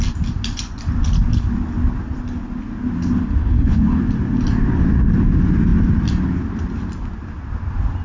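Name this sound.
clinking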